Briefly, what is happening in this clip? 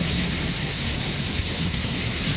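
Heavy rain pouring steadily over near-continuous low rolling thunder.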